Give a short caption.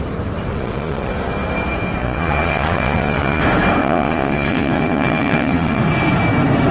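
Boeing 737's twin CFM56 turbofan engines at take-off thrust as the jet lifts off and climbs out.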